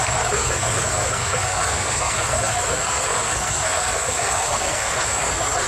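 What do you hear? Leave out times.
Shallow creek trickling steadily over rocks and stones, with a steady high-pitched tone above the water.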